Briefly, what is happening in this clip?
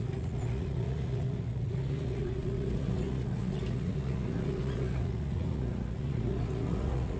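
Polaris RZR side-by-side engine, heard from inside the cab, running steadily at low trail speed without hard revving.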